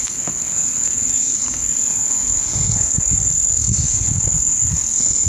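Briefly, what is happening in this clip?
Steady high-pitched chorus of insects.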